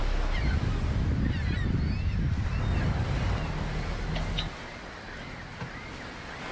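Seashore surf with wind buffeting the microphone, and high chirping calls over it; the low wind rumble drops away sharply about four and a half seconds in.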